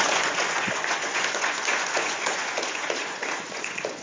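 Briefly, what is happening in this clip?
Congregation applauding.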